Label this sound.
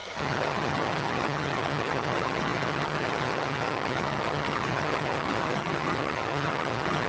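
stream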